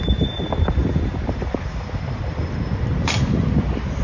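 Heavy wooden Evzone clogs (tsarouchia) clacking on marble paving: a run of light taps in the first second, then one sharp clack about three-quarters of the way through, over a steady low rumble.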